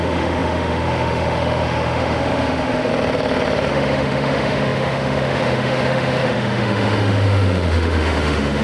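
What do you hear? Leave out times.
Semi truck's diesel engine at full throttle, pulling a weight-transfer sled.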